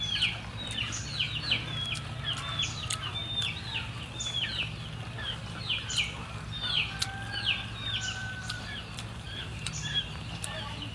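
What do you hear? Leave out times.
Birds chirping over and over in short, quick calls.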